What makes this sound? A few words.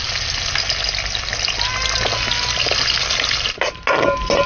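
frying onions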